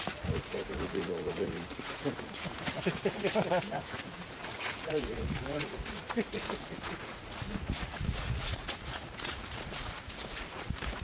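A group of people walking over dry leaf litter on a forest floor, with an irregular crunching of many footsteps.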